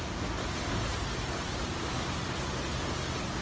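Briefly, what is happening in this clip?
A riverboat's stern paddlewheel churning the river: a steady, loud rush of splashing water with a low rumble underneath.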